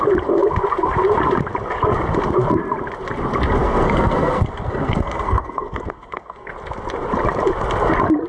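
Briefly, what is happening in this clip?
Muffled underwater water noise from a submerged camera: continuous swishing and gurgling of water moving around the camera as the snorkeller swims.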